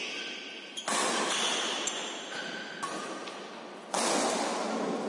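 Badminton rackets striking the shuttlecock in a doubles rally: three loud, sharp hits, at the start, about a second in and about four seconds in. Each rings out in the hall's long echo, with fainter taps between.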